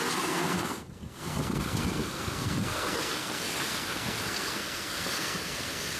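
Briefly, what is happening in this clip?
Steady wind buffeting the microphone, a constant rushing noise with a few stronger gusts.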